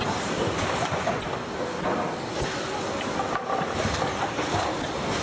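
Automatic chocolate snack pack packing machine running, a steady mechanical clatter with faint clicks scattered through it.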